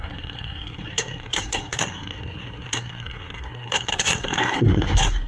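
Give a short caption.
Two Beyblade Burst spinning tops battling in a plastic stadium: irregular sharp plastic clacks as they strike each other and the stadium walls.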